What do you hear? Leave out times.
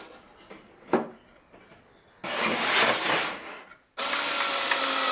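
Cordless drill driving a screw into a pine frame.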